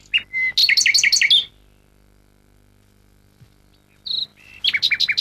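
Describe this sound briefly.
A songbird singing in short, separate phrases of rapid repeated high notes.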